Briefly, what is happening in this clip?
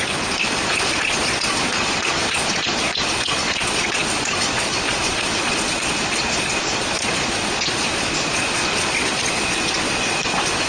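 Ragdoll cat lapping milk from a stainless steel bowl.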